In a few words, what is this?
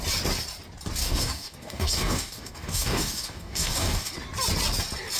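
trampoline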